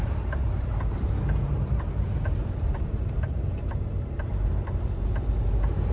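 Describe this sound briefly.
Kenworth T680 semi truck heard from inside its cab: a steady low diesel engine and road drone while driving.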